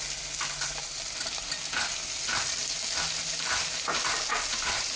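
Onion-tomato masala sizzling in oil and ghee in a pressure cooker as sliced button mushrooms are dropped in by hand, with scattered crackles and light taps over a steady frying hiss.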